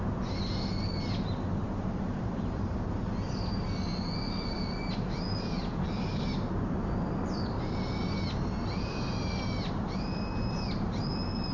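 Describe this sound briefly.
Birds calling over a steady background hiss.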